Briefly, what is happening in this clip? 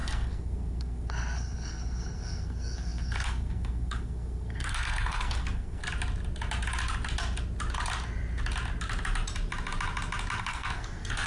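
Typing on a computer keyboard.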